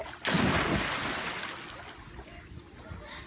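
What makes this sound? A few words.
splash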